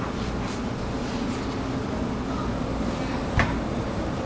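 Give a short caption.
Dough scraper knocking and scraping against a stainless-steel mixer bowl as dough is pulled out, a scattering of short sharp clicks and knocks.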